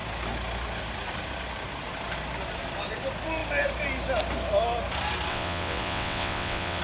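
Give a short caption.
A large vehicle's engine idling steadily with a low hum, with faint voices in the background.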